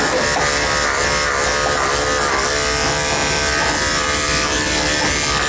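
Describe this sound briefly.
Corded electric dog grooming clipper with a #10 blade buzzing steadily as it shaves down a cocker spaniel's coat. A few brief sharp noises stand out above the buzz.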